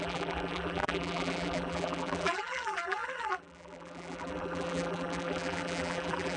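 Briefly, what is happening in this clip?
Ashok Leyland coach's engine and road noise, heard from the driver's cabin at speed, running steadily.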